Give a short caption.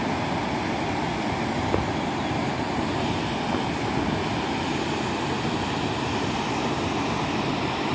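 Muddy floodwater rushing down a river in spate after a flash flood: a steady, churning water noise.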